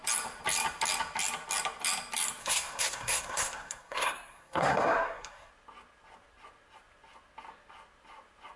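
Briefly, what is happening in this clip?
Socket ratchet clicking as it works the dump (unloader) valve loose from a pressure washer pump: scattered clicks and knocks.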